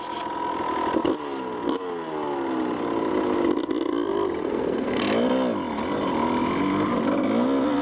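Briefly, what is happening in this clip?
Dirt bike engine revving up and down over and over as the throttle is worked, with several short drops where the throttle is shut off for a moment.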